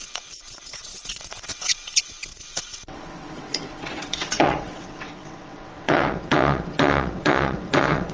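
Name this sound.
hammer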